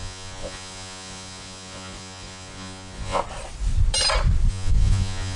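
Kitchen knife cutting an orange on a wooden cutting board, with light taps. About four seconds in, a sharp ringing metallic clink, like a utensil knocking the steel tray. A low rumble runs under it for the last two seconds or so.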